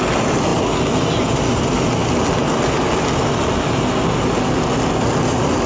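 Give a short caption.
Hand-held kitchen blowtorch flame-searing slices of raw beef on sushi rice. It is a steady, loud hiss that begins suddenly and runs on without a break.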